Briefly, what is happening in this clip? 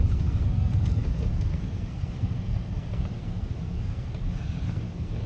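Road noise inside a moving car.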